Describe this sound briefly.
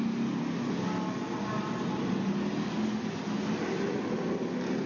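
Police cars and police motorcycles driving past in slow succession, their engines making a steady low hum that drifts a little in pitch.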